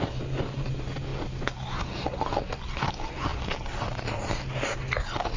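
Close-up crunching and chewing of mouthfuls of blue crushed ice, a dense run of sharp crackles. A low steady hum sits under most of it.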